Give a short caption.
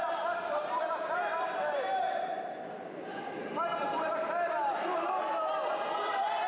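Raised voices shouting and calling out, overlapping and echoing in a large gym hall.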